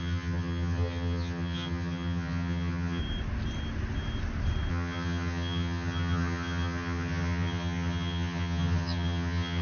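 A vehicle's reversing alarm sounding short, high beeps at an even pace, over a steady low traffic rumble.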